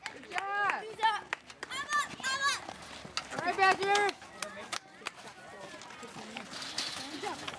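High-pitched children's voices calling out and chattering in short bursts, with scattered sharp clicks in between.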